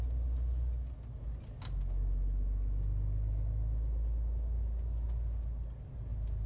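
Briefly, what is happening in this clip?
MAN TGX 470 truck's straight-six diesel heard from inside the cab.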